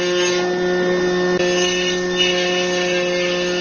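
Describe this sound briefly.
An angle grinder with a sanding pad running on a pine board, its motor pitch dipping and recovering as it is pressed and moved.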